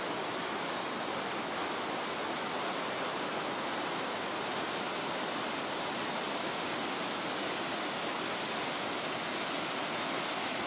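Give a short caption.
Huka Falls: the Waikato River rushing through a narrow rock chasm as a steady torrent of white water, heard as an even, unbroken rush with little deep rumble.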